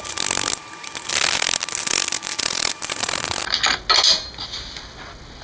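Socket ratchet with an 8 mm socket clicking as it backs out the screws holding a plastic airbox, with two sharper clacks about four seconds in.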